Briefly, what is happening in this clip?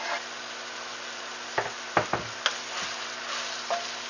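Ground beef sizzling in a pot, with a wooden spoon knocking and scraping against the pan as it is stirred.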